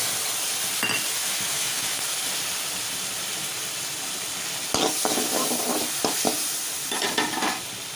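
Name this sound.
frying oil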